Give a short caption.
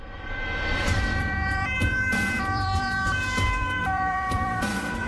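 Emergency vehicle sirens start abruptly after a moment of silence. Several overlapping siren tones step back and forth between fixed pitches.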